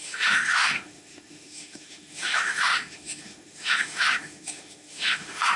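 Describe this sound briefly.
A cord on the Tunisian crochet work brushing and tapping against the filming board as the return pass is worked.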